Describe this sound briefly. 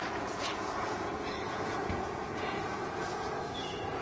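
Outdoor yard ambience.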